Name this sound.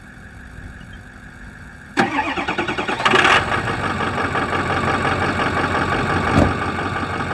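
diesel engine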